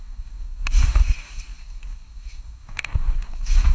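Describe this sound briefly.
Sea water splashing and sloshing around a plastic kayak as sharks thrash at the surface beside it, with a dozen or so sudden sharp knocks and splashes spread through.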